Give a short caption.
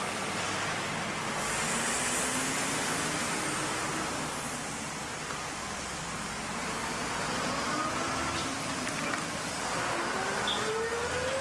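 Street traffic.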